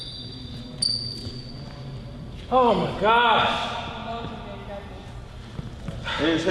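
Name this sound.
basketball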